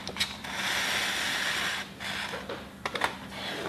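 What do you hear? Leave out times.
Paper pages of a small booklet rustling and being handled while embroidery thread is pulled through a hole in its spine.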